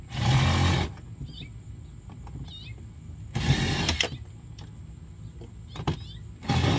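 Three short runs of a cordless drill or driver, each about half a second, backing screws out of a plastic ride-on toy car, with a couple of clicks between them. Birds chirp faintly in between.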